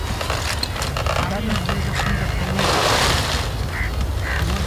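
Cauliflower heads and their leaves rustling as a labourer piles them into a truck bed, with a brief louder rustle about three seconds in. Faint voices and a low rumble run underneath.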